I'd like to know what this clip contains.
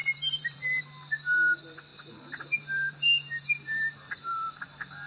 Tropical Bird Sounds 03
Taken during a field trip at the Natural History Museum in Barcelona, Spain (2019). A collection of sounds of different bird species, a few of them already extinct.
rainforest, birds, jungle, tropical, bird, nature, exotic